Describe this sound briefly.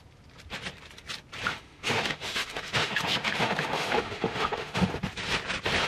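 A plastic carrier bag and plastic packaging rustling and crinkling in irregular bursts as wrappings are handled and dropped in, with scattered small clicks from boxes and packaging.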